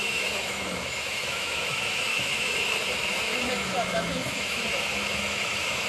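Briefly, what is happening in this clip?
Oster countertop blender running steadily, blending chopped mangoes and water into juice while more fruit pieces are dropped in through the lid.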